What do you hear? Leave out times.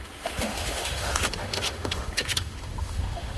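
Sea water washing and lapping against shore rocks, with scattered clicks, clinks and rustles of fishing gear and a mesh net being handled.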